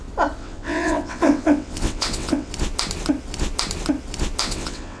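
Quick soft taps, about three a second, of raw eggs landing in the hands as two eggs are juggled. Short bits of voice come before them and again near the end.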